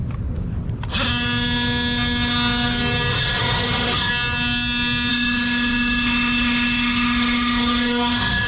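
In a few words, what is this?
oscillating tool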